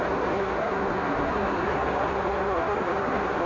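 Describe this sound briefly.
Paramotor engine and propeller running steadily in flight, its pitch dipping and climbing back a few times.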